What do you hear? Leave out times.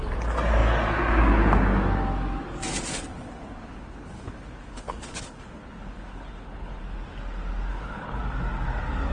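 Cars passing on a wet village street.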